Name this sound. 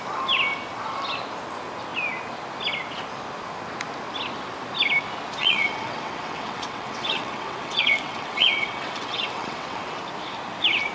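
bird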